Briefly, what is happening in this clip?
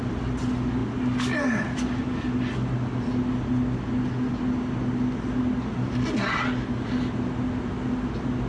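Steady low mechanical hum.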